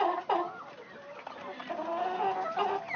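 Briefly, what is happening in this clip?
Hens clucking in quick runs of short, pitched clucks.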